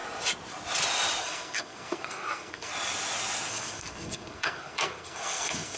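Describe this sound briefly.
Sharp metallic taps as a screwdriver is punched through the bottom of spin-on oil filter cans to drain them before removal.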